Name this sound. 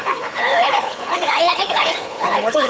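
voices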